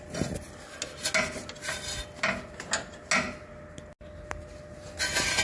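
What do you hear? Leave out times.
18 mm wrench clinking and tapping on the steel transmission cooler line fittings as they are loosened: irregular sharp metallic clinks.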